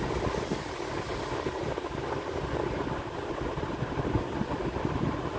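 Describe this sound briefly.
Hands rubbing ghee into a crumbly maida-and-semolina dough mixture in a clay bowl: a continuous, uneven rubbing noise over a steady low rumble.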